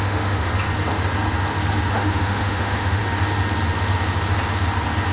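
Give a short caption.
Steady low machine hum with an even rushing noise over it, the constant background drone of a working commercial kitchen, such as its extraction and gas burners, with no break or change.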